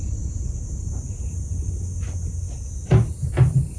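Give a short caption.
Scattered light knocks and clatters of things being handled in a kitchen.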